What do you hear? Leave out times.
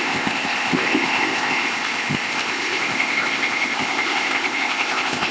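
Diesel semi-trucks towing flatbed trailers rolling slowly past one after another, engines running.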